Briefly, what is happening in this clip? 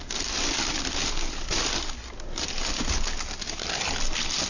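White packing tissue paper rustling and crinkling in irregular bursts as it is handled and pulled back inside a cardboard box.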